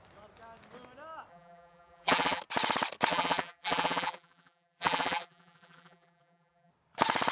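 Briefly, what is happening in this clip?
Airsoft guns firing in woodland.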